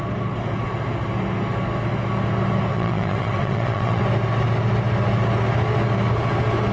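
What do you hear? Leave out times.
Class 59 diesel locomotive's General Motors EMD two-stroke V16 engine approaching, a low steady drone that grows gradually louder as it nears.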